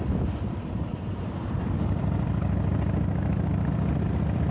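Motorcycle engine running at road speed. It eases briefly about a second in, then holds steady.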